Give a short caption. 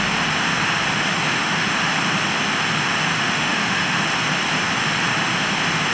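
Steady hiss of analogue TV static, an even white-noise rush with no change in level.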